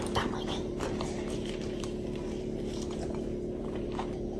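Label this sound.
eating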